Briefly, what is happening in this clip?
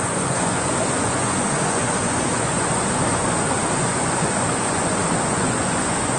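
River water flowing with a steady rush. Over it a cicada sings in long, high, buzzing phrases, each falling in pitch as it ends, with the next starting right after.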